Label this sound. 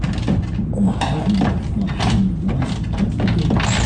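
power tool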